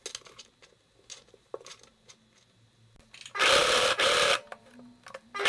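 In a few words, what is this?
sewing machine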